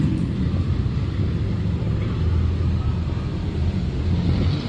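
Low rumble of passing street traffic, with an engine hum swelling and fading in the middle.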